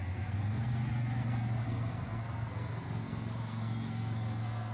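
Steady low mechanical hum over a faint, even background noise.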